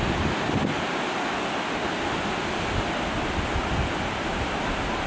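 Sea surf breaking onto a sandy beach as a steady hiss, with wind gusting on the microphone as uneven low rumbles.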